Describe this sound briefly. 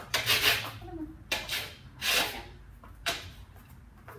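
A border collie's front claws raking across a nail-filing scratch board: several short, rasping scrapes in bouts.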